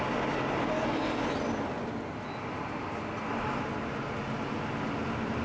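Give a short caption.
Diesel engine of a Hino AK front-engine bus running steadily.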